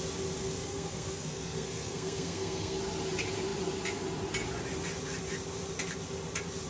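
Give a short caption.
Char kuey teow being stir-fried in a wok, with a metal spatula scraping and clanking against the pan over the sizzle.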